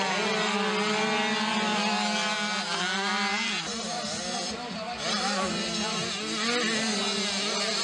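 A pack of 65cc two-stroke motocross bikes racing off the start, several engines revving at once, their pitches overlapping and sliding up and down with each gear change and throttle.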